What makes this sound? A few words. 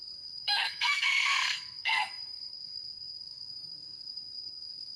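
junglefowl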